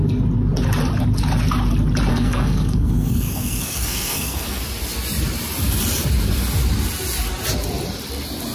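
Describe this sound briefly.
Sea water sloshing and trickling against the hull over a steady low mechanical hum.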